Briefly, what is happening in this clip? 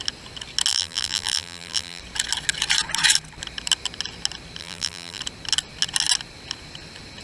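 Underwater recording of irregular sharp clicks and ticks, some single and some in quick clusters, over a faint steady high-pitched whine.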